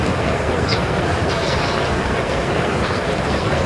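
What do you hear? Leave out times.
Steady water-like rushing noise, as of a stream or rain, with many faint high ticks scattered through it.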